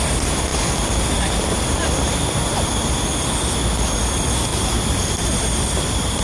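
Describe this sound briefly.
Night insects, crickets or similar, trilling steadily at several high pitches.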